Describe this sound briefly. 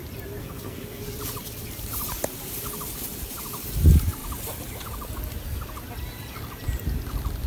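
Domestic fowl clucking faintly in the background in short, repeated calls.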